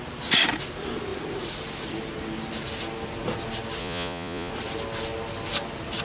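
Cotton pad rubbing along steel bonsai scissors, spreading a coat of oil over the blades: soft, faint scratchy strokes. One short sharp click about half a second in.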